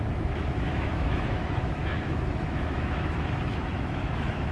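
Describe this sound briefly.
Steady low rumble of a passing inland motor cargo ship's diesel engine, with a faint steady hum above it.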